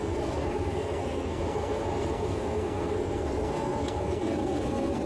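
A loud, steady low roar of street-stall noise, with bread deep-frying in a wide pan of oil over a gas burner. A few faint clicks come through it.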